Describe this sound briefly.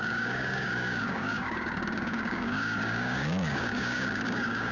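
Enduro dirt bike engine revving up and down again and again as the throttle is worked over rough trail, loud and close.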